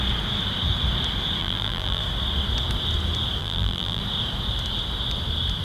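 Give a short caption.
Crickets trilling steadily, a high unbroken tone, over a low rumble.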